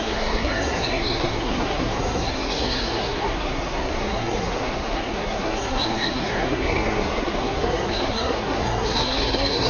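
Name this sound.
birds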